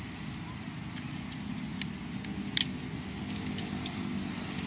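Sharp plastic clicks and snaps, several scattered through, as the parts of a Tobot Titan transforming robot toy are pressed and folded together, over a steady low engine rumble like a motor vehicle running nearby.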